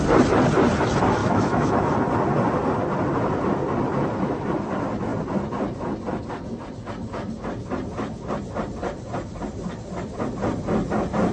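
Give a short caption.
Touch-free automatic car wash (HydroSpray Rainmaker) blasting high-pressure water onto the car, heard from inside the cabin as a dense rushing spray on the glass and body.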